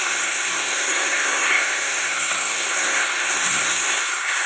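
Hand-held angle grinder with a thin cutting disc running and cutting through flattened PVC pipe: a steady hiss with a faint motor whine.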